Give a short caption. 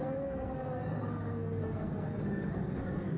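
City bus's engine and drivetrain heard from inside the passenger cabin while riding.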